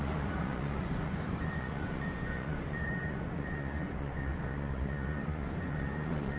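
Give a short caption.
Steady low rumble of sawmill and log-yard heavy machinery.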